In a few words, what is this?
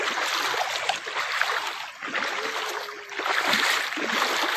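wading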